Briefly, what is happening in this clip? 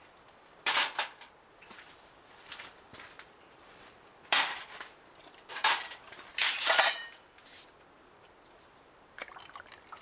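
Stainless-steel cookware set down and clinking on a metal mesh table.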